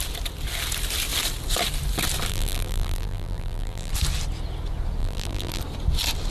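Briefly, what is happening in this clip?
Knife blade scraping and shaving the tough outer fibrous layer off a fresh yucca flower stalk: rapid crisp scraping strokes with sharp cracks as fibres split away.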